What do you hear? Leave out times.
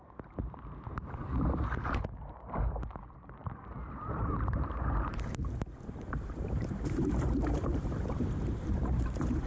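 Sea water splashing over a sit-on-top kayak's bow in breaking surf, with wind buffeting the microphone.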